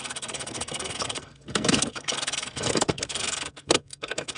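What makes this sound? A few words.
hand rubbing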